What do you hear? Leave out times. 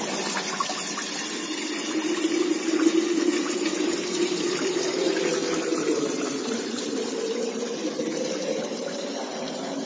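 Spring water running from a spout into a stainless steel vacuum bottle, filling it: a steady pouring rush with a hollow resonance whose pitch rises slowly as the bottle fills.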